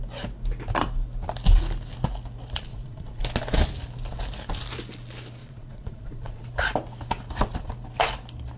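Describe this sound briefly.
Wrapping torn open and crinkled as a box and packs of Donruss Elite football trading cards are opened, with scattered light clicks and taps from card handling over a steady low hum.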